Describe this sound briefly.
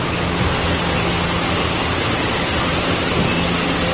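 Steady rushing ambience of an indoor boat ride gliding along its water channel.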